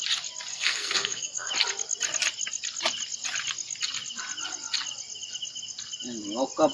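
Night insects, crickets, trilling steadily, with irregular short scuffing noises throughout. A person's voice begins near the end.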